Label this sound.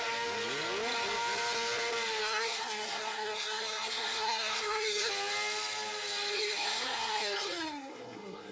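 motorcycle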